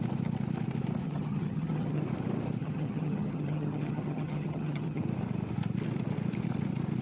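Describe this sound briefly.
Small motorcycle being ridden along a road, its engine running steadily, heard from the rider's seat.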